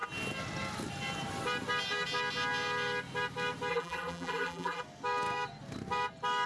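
Motorcycle horns honking in repeated beeps, some held longer and a quick run of short toots near the end, as a line of touring motorcycles rides slowly past with their engines running underneath.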